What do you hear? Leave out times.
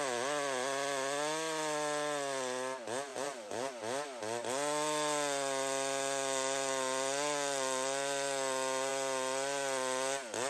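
McCulloch 125 Super Pro two-stroke chainsaw at full throttle, cutting deep into a large knotty stump; its engine speed wavers as the chain bogs and recovers in the wood.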